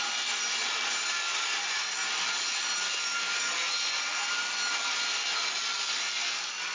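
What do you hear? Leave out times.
Circular saw cutting through plywood.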